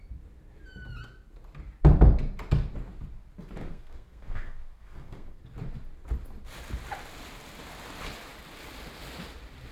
WLD atelier in NDSM yard hall
short visiting my atelier in the monumental NDSM yard building; because it is a hot sunday there are not much artists, the scaters in the indoor scating hall has taken over the sounds in the mainhall; entering my atelier and hearing the playback of a part of a soundscape "the animal shop" mixed with ateliersounds
Amsterdam, The Netherlands, 18 July 2010